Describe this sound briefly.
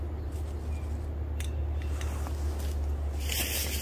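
Steady low rumble of wind on the microphone.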